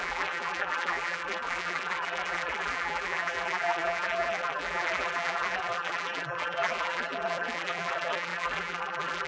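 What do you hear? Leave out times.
Concert-hall audience applauding steadily.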